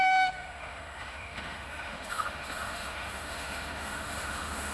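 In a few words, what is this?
diesel locomotive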